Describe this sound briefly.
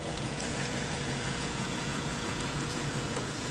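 A steady machine hum with a faint constant tone, as from a small motor running.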